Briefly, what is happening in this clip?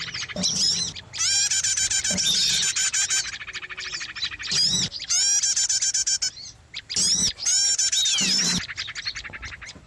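Noisy chorus of many small songbirds chirping and trilling over one another in quick repeated bursts with short gaps. It is a compiled bird-lure (pikat) recording made to call in wild birds.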